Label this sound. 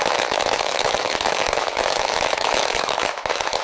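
firecracker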